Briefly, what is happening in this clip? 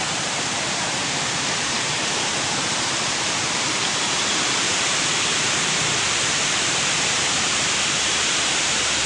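Steady rushing of floodwater across a street with rain falling, a dense even hiss.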